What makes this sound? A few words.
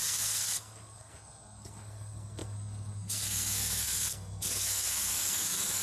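spray gun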